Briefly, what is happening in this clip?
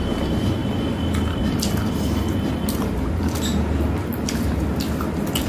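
Close-miked chewing of a mouthful of rice and chicken curry: wet mouth sounds with many short clicks and smacks. Fingers squish rice in curry on a steel plate, over a low steady hum.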